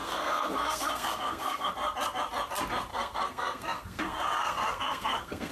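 Chickens clucking in a fast, stuttering run of short notes, with a louder cluster of clucks about four seconds in.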